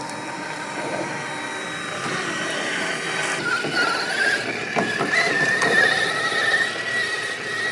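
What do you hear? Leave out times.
Axial SCX6 1/6-scale RC rock crawler's electric motor and gear train whining as it crawls over rock.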